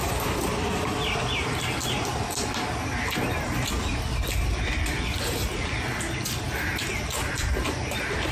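Eating with the hands: fingers working rice and meat curry on metal plates, chewing and lip smacks, with short sharp clicks scattered throughout. A bird calls a few times about one and a half to two and a half seconds in.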